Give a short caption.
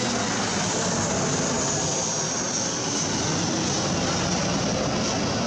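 Airbus A321 jet airliner with gear down flying low overhead on final approach.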